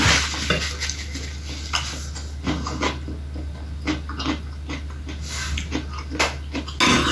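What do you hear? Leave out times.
Metal fork and spoon clinking and scraping against a ceramic bowl while eating.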